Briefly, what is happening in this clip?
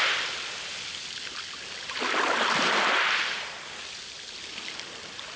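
Water waves washing in.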